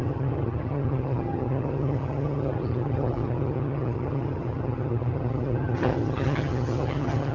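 Traction elevator car descending with a steady low ride hum. It arrives and its doors slide open about six seconds in.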